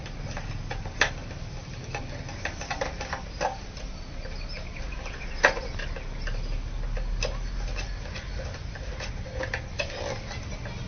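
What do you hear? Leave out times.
Scattered light clicks and taps from handwork on a wooden wiring board: plastic fittings, screws and wires being handled and fastened.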